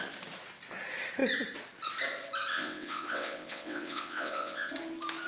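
Scottish terriers at play, with a brief high-pitched burst right at the start and a short whine from one dog about a second in.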